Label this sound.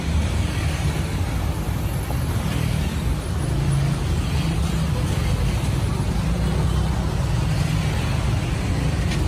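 traffic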